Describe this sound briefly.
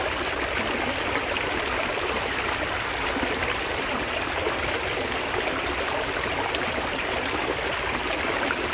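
Waterfall and river water running, a steady even splashing hiss with little deep rumble and no change in level.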